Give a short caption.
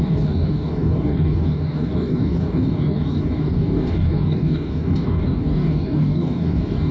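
Steady low rumble inside the cabin of a Boeing 737-500 on the ground, its CFM56 engines running at low power.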